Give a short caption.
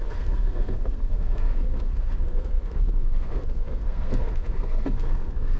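A Jeep crawling slowly over a bumpy dirt trail: a steady low engine and drivetrain rumble, with frequent knocks and rattles as the wheels drop over ruts and rocks.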